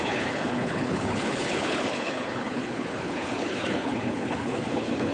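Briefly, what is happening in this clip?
Double-stack intermodal well cars of a freight train rolling past close by, their steel wheels clattering over the rail joints. A faint high squeal comes and goes.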